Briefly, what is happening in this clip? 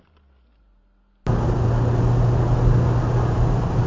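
A sudden loud crash-like impact.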